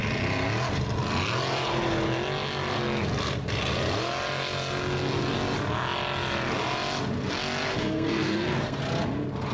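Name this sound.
race engine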